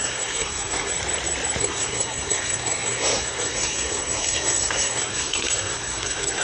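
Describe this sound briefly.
Water trickling steadily in a small stream, with a few sharp clicks along the way.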